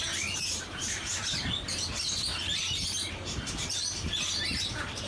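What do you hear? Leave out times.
Caged Java sparrows chirping: many short, overlapping chirps and calls, over a steady low hum.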